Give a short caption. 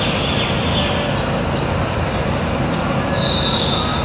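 Steady outdoor ambience: a constant low hum with faint, shifting high chirping over it and a few scattered faint clicks.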